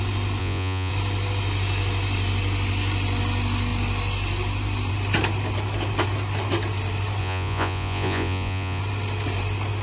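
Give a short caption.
Diesel engine of a JCB tracked excavator running at a steady speed while it digs and loads soil, a constant low drone.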